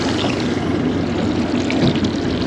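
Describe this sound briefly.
Water lapping and sloshing against a small fishing boat's hull, steady throughout, with a few light clicks and taps from handling the fishing pliers and the hooked snapper.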